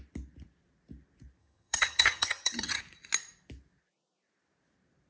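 Metal spoon clinking and scraping against a glass jar while spreading a thick yogurt topping: a few soft taps, then a quick run of sharp clinks about one and a half seconds in that stop about three and a half seconds in.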